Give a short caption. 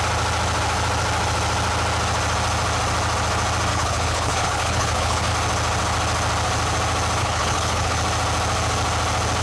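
Old Arçelik front-loading washing machine running loud, with a heavy steady rumble and a thin high whine.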